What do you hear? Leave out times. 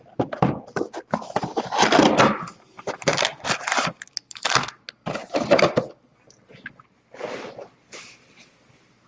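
Foil-wrapped trading card packs handled and set down on a desk: irregular rustling and light thunks as the stack of packs is taken out and squared up.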